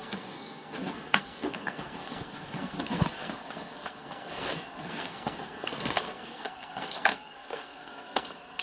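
Rummaging through a nylon tackle backpack for a pair of pliers: rustling fabric with scattered, irregular clicks and knocks of gear being shifted inside it.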